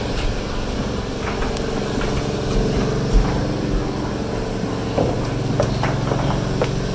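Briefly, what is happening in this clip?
A steady low mechanical hum, with scattered light knocks and taps of footsteps on an OSB subfloor.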